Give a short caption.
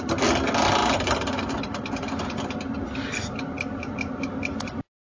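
Oven's mechanical wind-up timer knob being turned to 45 minutes.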